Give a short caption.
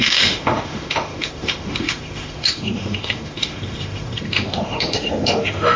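Scattered metallic clicks, taps and clinks from hand tools and metal parts as a timing chain tensioner is fitted and bolted onto a Dodge 3.7 V6 engine.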